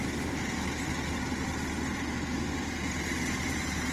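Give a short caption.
Diesel engine of a combine harvester running steadily.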